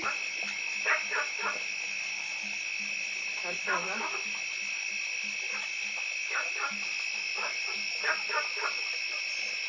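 Steady high-pitched insect chorus of crickets trilling without a break. Short croaking calls from frogs break in every second or two.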